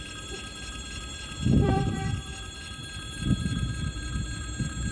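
EP3D electric multiple unit approaching from a distance: a steady low rumble with faint steady high whines, and a brief louder surge of low rumble a little under two seconds in.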